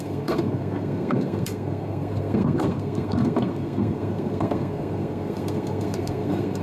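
Mole grips (locking pliers) clicking and knocking against the plastic fixing peg of a washing machine drum's shock absorber as they are worked onto it: a string of sharp, irregular clicks, several close together about two and a half seconds in.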